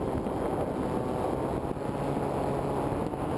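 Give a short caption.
Knurrus FPV flying wing's motor and propeller heard from the onboard camera.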